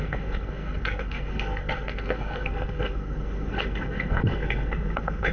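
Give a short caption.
A kitten playing on a blanket beside a cardboard carton: scattered light taps and scratches.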